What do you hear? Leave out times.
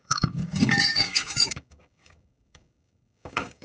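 Pressed-steel toy truck parts being handled and taken apart: scattered small metal clinks and knocks.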